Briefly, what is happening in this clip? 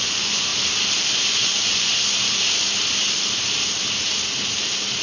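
Fried spice masala in a hot karahi sizzling and hissing steadily as the water just poured in boils off, while it is stirred with a wooden spatula.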